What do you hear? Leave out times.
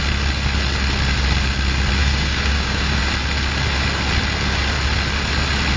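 A de Havilland Tiger Moth's Gipsy Major four-cylinder engine running steadily in flight, with a constant rush of slipstream, heard from the open cockpit.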